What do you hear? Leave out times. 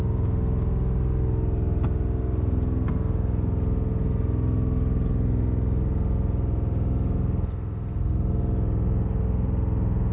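Fishing boat's engine running with a steady drone.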